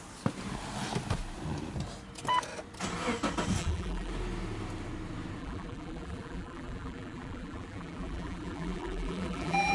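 Subaru Legacy 2.5i's EJ25 flat-four engine heard from inside the cabin: a few clicks and a short chime, then the engine catches about three and a half seconds in and idles steadily. Near the end the revs climb and a short beep sounds.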